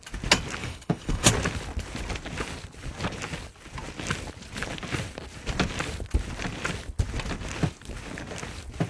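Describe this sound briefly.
Trampoline being jumped on.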